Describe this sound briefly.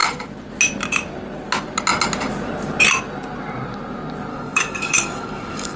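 Kitchenware clinking.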